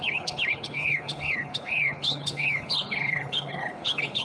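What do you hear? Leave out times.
Northern mockingbird singing.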